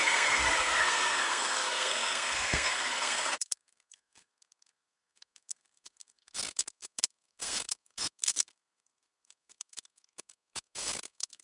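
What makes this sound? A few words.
power saw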